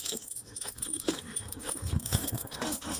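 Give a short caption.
Footsteps of someone walking on a paved platform, a short knock with each step, with light jingling from something carried.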